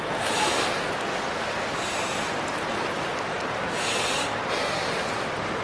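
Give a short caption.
Choppy river water and wind giving a steady rush.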